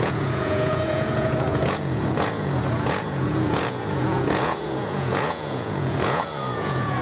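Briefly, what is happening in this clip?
Several motocross bikes' engines revving up and down, their pitches rising and falling over one another.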